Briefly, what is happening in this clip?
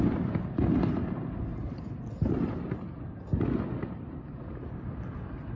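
Fireworks going off: about six sharp booms at uneven intervals, each trailing off in a rumbling echo.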